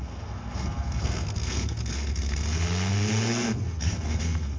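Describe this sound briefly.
Demolition derby car's engine revved hard, heard from inside the cab, its pitch climbing and falling again and again as the throttle is worked.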